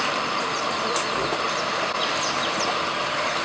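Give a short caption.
Steady tropical-forest ambience of insects buzzing, with scattered short, high, falling chirps.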